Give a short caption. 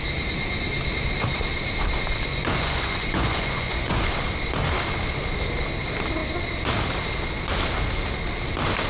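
Insects droning in steady high tones, crickets or cicadas.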